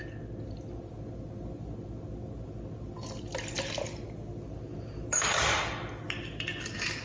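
Gin being poured into a metal jigger, then tipped from the jigger onto ice in a steel cocktail shaker, heard faintly about three to four seconds in. About five and a half seconds in comes a sudden, louder clatter that fades within a second, the loudest sound, with a few smaller knocks near the end.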